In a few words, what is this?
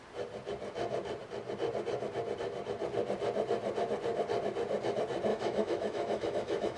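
hand saw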